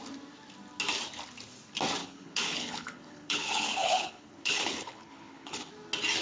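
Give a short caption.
Metal spatula clanking and scraping against a wok as it stirs prawns in a thick sauce, in irregular strokes with a few longer scrapes.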